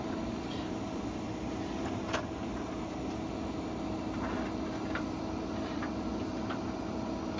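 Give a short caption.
JCB backhoe loader's diesel engine running steadily under work.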